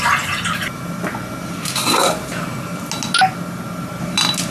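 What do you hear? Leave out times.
Household handling sounds: scattered light clicks and knocks, a few of them ringing briefly.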